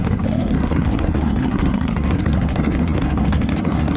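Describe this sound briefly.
Dragster engine running steadily at low speed, heard from a camera mounted on the car, with a constant low drone.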